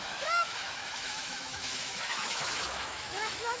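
Flames from a molotov cocktail burning on a floor, with a rushing hiss that swells and fades in the middle, amid brief shouted voices at the start and end.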